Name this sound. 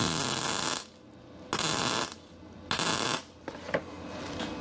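MIG welder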